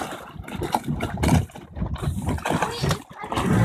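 Irregular wind and water noise on an open microphone, with scattered short knocks.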